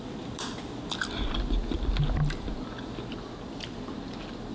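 A person chewing a mouthful of loaded tortilla-chip nachos, with a sharp click about half a second in and a stretch of louder, irregular chewing in the middle.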